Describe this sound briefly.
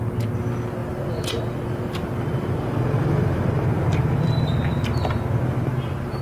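Eating and mouth sounds, scattered sharp clicks and smacks.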